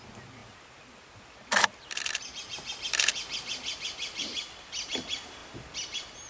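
A short, sharp sound about two seconds in, then a bird calling in fast chattering runs of high notes for about four seconds.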